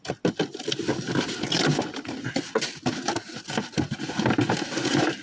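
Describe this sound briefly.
Cardboard shipping box being opened and unpacked by hand: irregular rustling, scraping and clicking handling noises.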